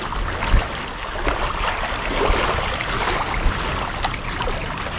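Water washing and lapping around rocks as a steady noisy wash, with scattered faint clicks and a soft low knock a little under a second in.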